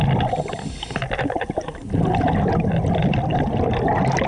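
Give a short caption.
A diver breathing on a regulator underwater: four long surges of exhaled bubbles rumbling past the microphone, with quieter pauses between breaths and small clicks throughout.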